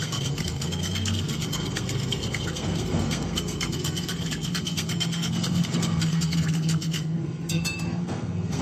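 Wire whisk beating a thin yeast, sugar and milk-powder liquid in a glass bowl: rapid clicking and scraping of the wires against the glass, which stops shortly before the end. A steady low hum runs underneath.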